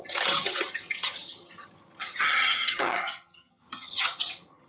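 Drink being sipped from a large paper fountain cup: three noisy slurping pulls with short pauses between them.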